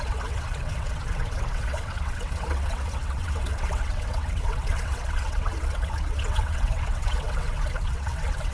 Genappe, Belgique - Cala river
The Cala river is a small river, flowing from Genappe to Court-St-Etienne. It's an industrial landscape approaching the big road called avenue des Combattants.
30 August, ~09:00